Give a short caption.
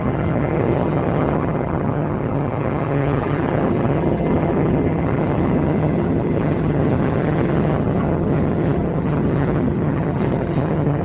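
Boeing 767-300F's twin GE CF6-80C2 turbofans at takeoff power.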